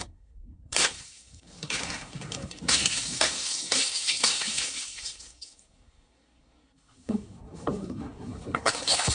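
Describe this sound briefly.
Glass jars smashing one after another, some hit by a heavy ball rolling down a wooden ramp and some filled with coloured powder.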